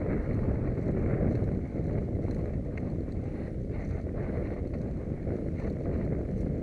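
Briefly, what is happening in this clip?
Wind buffeting the microphone of a camera carried along on a ride over rough ground: a steady low rumbling rush with a few faint clicks and rattles.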